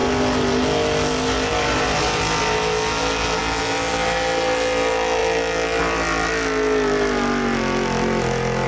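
Small-block gas V8 of a Ford pickup pulling truck running at full throttle as it drags a weight sled. The engine note holds high and steady, drops in pitch over the last few seconds as the truck loses speed under the load, then falls away just before the end as the pull stops.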